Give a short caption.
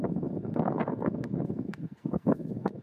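Wind buffeting a phone's microphone on an open beach.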